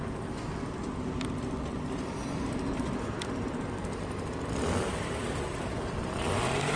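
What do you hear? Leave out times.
Low rumble of the hi-rail truck moving away down the track.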